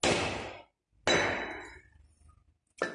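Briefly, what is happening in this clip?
A butcher's cleaver chopping goat leg on a wooden chopping block.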